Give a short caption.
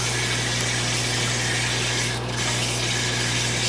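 Water pouring and splashing steadily into a bait-shop minnow tank, over a steady low pump hum, while shiners are netted out.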